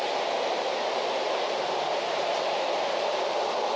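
Steady, even rushing noise with no breaks or strikes.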